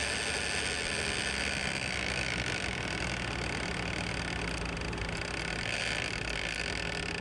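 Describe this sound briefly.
Boat engine running steadily while trolling, with the rush of water from the wake.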